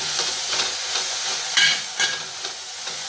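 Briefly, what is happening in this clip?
Chopped banana flower sizzling in hot oil in a metal pot, with a spoon scraping and clinking against the pot as it is stirred.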